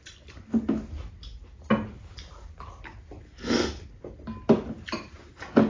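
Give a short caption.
Two people eating at a table: chewing and mouth noises, with spoons scraping and clinking against bowls and a pan, in short scattered bursts.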